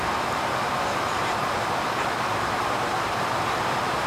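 Steady ambient noise inside a parked CSeries airliner cabin, an even rushing hum with no distinct events; the hiss thins slightly a moment in.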